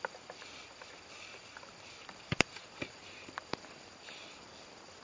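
Scattered sharp thuds of footballs being struck, the loudest a close double thud about two seconds in, over a faint steady hiss.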